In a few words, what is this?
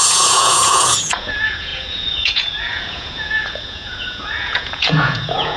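slurping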